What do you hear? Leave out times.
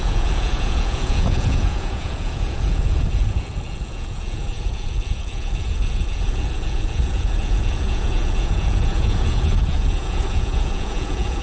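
Wind rushing and buffeting over the microphone, with road noise from a road bike descending at speed.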